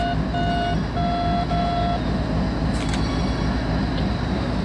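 Diesel locomotive air horn sounding four short blasts in quick succession, the last two on a slightly different chord, over the steady low rumble of the approaching locomotives' engines.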